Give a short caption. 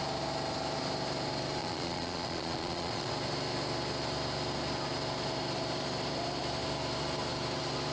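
Cincinnati Lamb FTV5 five-axis CNC machining centre running, with a steady high spindle whine over the constant hum of the machine.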